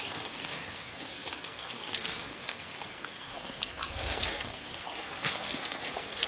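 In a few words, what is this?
insects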